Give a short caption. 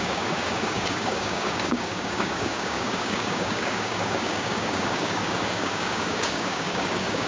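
Steady rushing of running water.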